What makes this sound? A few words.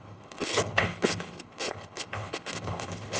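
frying onions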